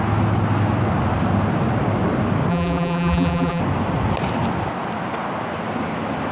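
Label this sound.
baseball glove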